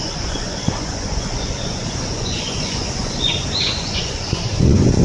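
Insects singing in a steady high-pitched drone, with a few short higher chirps past the middle and a brief low muffled rustle near the end.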